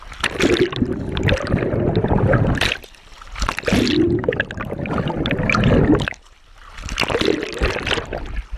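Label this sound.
water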